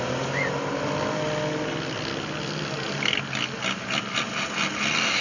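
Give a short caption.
Off-road race trucks' engines revving hard under load as they push through deep mud, their pitch rising and falling.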